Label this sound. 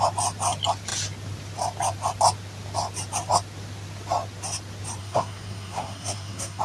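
pencil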